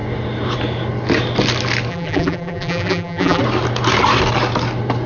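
Cardboard and plastic packaging being handled, crinkling and rustling with a few sharp crackles, starting about a second in.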